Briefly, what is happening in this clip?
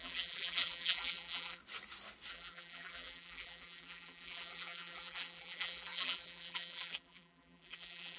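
Fingernails scratching and tracing over the paper wrapper of a bar of handmade soap.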